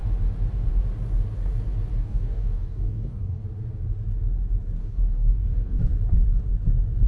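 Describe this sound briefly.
Car driving, heard from inside the cabin: a steady low rumble of engine and road noise, with no speech.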